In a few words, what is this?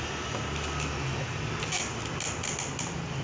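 pencil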